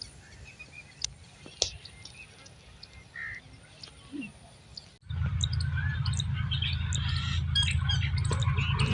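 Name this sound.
bird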